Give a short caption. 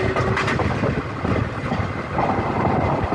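Passenger train running, heard from a coach window: a steady rumble with the wheels clicking over rail joints.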